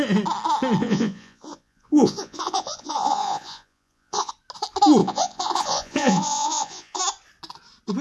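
Toddler girl laughing in three long bouts with short breaks between them, then a few shorter laughs near the end.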